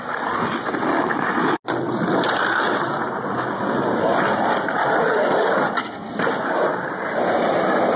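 Skateboard wheels rolling over concrete, a steady rolling rumble with several sharp clacks from the board. The sound cuts out for an instant about one and a half seconds in.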